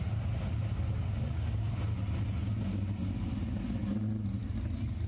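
A car engine idling steadily, loud and low-pitched.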